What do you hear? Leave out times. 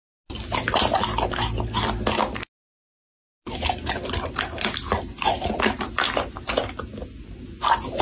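Crisp crunching and crackling in irregular clusters, like food being chewed, over a low steady hum.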